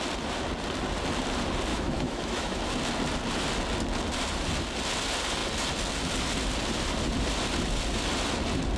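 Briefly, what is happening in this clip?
Strong straight-line thunderstorm winds and heavy driving rain: a loud, steady rush of wind and rain with wind buffeting the microphone.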